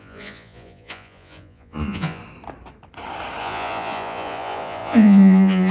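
A plastic card scraped over glued tissue paper for about two seconds, a steady scraping hiss starting about three seconds in. Near the end a person gives a long, low hummed 'mmm', the loudest sound.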